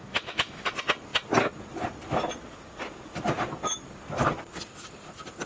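Irregular metallic clanks, knocks and scrapes from handling the cast-iron housing and parts of an old generator and working on it with hand tools, a dozen or more sharp hits at uneven intervals.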